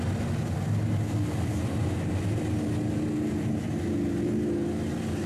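Lifted pickup truck's engine running loud under load as it churns through a deep mud hole, pulling a little harder around the middle, with mud and water spraying off the tires.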